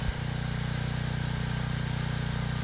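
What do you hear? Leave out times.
Troy-Bilt 8000-watt generator's 15 HP Briggs & Stratton engine running steadily at constant speed.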